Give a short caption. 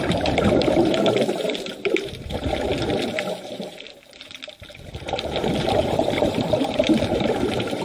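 Scuba diver breathing through a regulator underwater.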